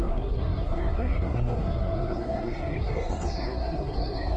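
A narrowboat's electric drive motor runs with a steady, thin whine that rises gently in pitch as it is turned up, purring like a model railway motor. A low rumble of water and wind sits underneath, and birds chirp now and then.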